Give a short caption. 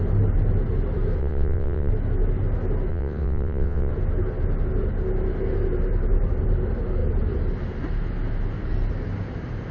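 Steady low engine rumble.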